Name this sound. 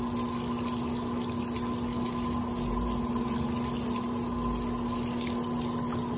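washing machine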